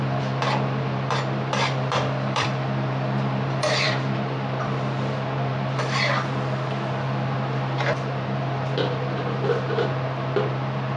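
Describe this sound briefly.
Metal spatula knocking and scraping against an iron tawa as mutton pieces in water are stirred: about a dozen irregular clinks and a couple of short scrapes, over a steady low hum.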